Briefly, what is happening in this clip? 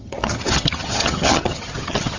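Rustling and scraping handling noise as the camera is picked up and brought close, with clothing brushing the microphone.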